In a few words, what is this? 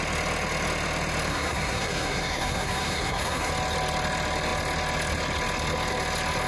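tractor engine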